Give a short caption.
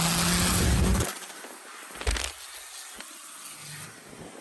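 Land Rover Defender TD5's five-cylinder turbo diesel, fitted with a large VNT race turbo and a straight-through exhaust exiting through the bonnet, accelerating hard close by: a loud, rough exhaust note whose pitch slowly rises.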